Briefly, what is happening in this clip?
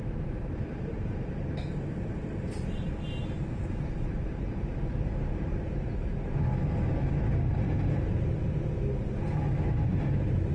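Mercedes-Benz O530 Citaro Facelift city bus heard on board while driving: the engine and drivetrain run with a low rumble that gets louder in two stages as the bus picks up speed.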